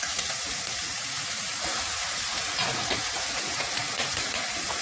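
Chopped red onions and crushed garlic sizzling in hot vegetable oil in a stainless steel pot as they are stirred with a spatula: a steady hiss broken by a scattering of sharp crackles.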